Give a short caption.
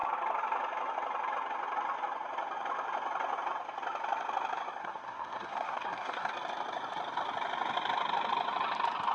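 Bachmann Class 37 model's factory-fitted SWD DCC sound decoder playing a diesel locomotive recording through a pair of 20x20 mm megabass speakers.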